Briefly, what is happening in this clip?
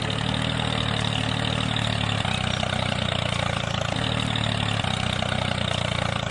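Tractor engine running steadily with a low, even drone.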